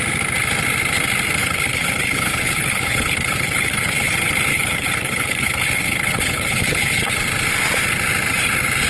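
Long-tail motorboat engine running steadily at speed with a fast, even pulse, over the rush of water from the hull and wake.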